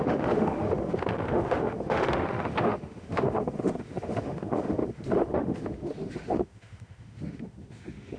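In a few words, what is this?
ATV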